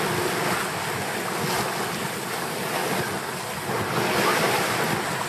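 Wind and waves rushing past a wooden sailboat beating to windward, with wind buffeting the microphone; a steady wash with no distinct events.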